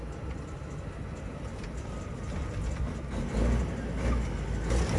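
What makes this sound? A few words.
truck engine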